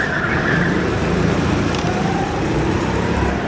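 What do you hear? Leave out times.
Go-kart engine running hard, its pitch rising and falling as it speeds up and slows.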